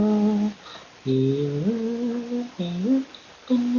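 Unaccompanied solo singing voice from an isolated a cappella vocal track: a held note ends under a second in, then short phrases follow, the first two sliding up in pitch, with brief silences between them.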